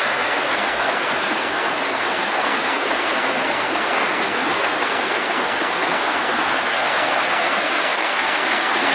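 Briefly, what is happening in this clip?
Shallow rocky stream running steadily, water rushing and trickling over stones.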